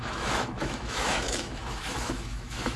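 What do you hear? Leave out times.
Soap-loaded sponges squeezed and kneaded by hand in a bowl of thick suds: irregular wet squelching and the crackle of foam.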